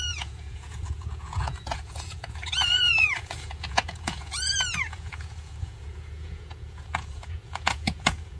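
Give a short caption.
Newborn Ragdoll kittens mewing.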